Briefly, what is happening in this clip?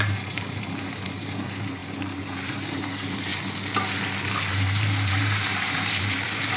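Marinated chicken pieces sizzling in hot mustard oil in a steel kadai, with a metal spatula scraping and giving a few knocks against the pan as they are stirred.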